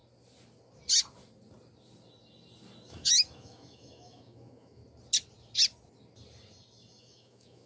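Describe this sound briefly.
Female double-collared seedeater (coleiro) chirping.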